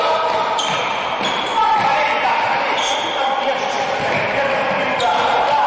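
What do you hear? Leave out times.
Live futsal play in a large echoing sports hall: the ball being kicked and bouncing on the hardwood floor, players' shoes squeaking, and voices calling out across the court.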